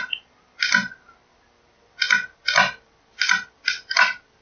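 Computer mouse clicks, about seven short sharp clicks spread over a few seconds as menu items and dialog options are selected.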